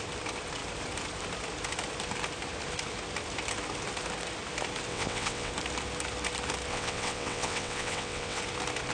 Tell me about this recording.
rain from a 6th story window of hotel city, courtyard side